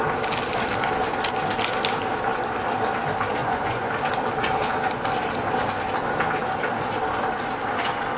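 Thin plastic bag crinkling in irregular crisp crackles as fingers pick moringa seeds out of it, over a steady background hiss.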